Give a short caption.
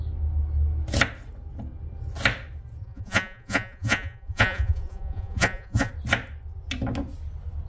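Kitchen knife chopping an onion on a wooden cutting board: a string of irregular sharp knocks.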